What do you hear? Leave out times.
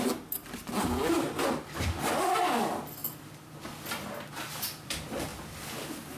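A soft guitar gig bag being unzipped and handled.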